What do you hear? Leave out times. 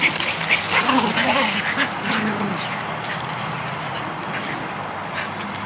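Two dogs running and scuffling in play across dry fallen leaves on grass.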